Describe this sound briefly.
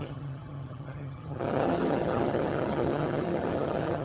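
A bus engine runs steadily at low speed.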